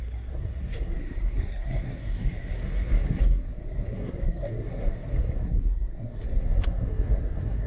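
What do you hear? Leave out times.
A car driving.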